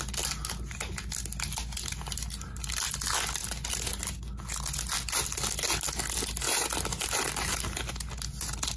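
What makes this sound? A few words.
foil wrapper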